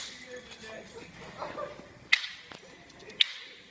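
Sharp cracking blows and clatter as a wooden pole and stools smash the wreckage of a model crane truss on concrete pavement. Three hard hits stand out: one right at the start, one a little past two seconds in and one about three and a half seconds in, with lighter knocks between.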